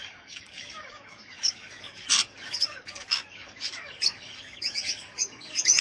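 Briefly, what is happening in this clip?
Caged conures calling.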